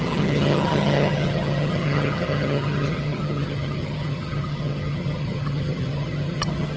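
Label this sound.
vehicle engine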